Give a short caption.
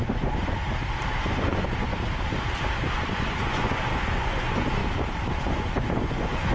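Steady wind rush buffeting the microphone of a racing cyclist's onboard camera at speed, heaviest in the low end.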